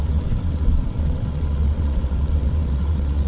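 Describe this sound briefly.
Steady low rumble of a car being driven along a road, heard from inside the cabin: engine and tyre noise with no sharp events.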